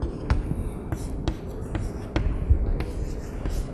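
Chalk writing on a blackboard: a faint run of short taps and scrapes as arrows and letters are drawn.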